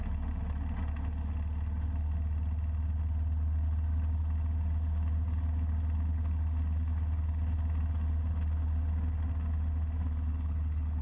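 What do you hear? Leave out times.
Motorcycle riding along at a steady speed, engine running, with a heavy, constant low wind rumble on the microphone.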